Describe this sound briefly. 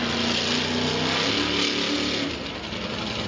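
Mega mud truck engines revving hard, pitch climbing and dropping over and over as the trucks throttle through the course.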